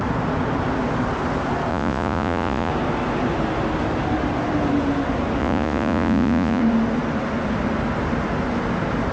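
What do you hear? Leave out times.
Montreal Metro Azur rubber-tyred train pulling into the station: a loud steady rumble with a falling motor whine as it slows.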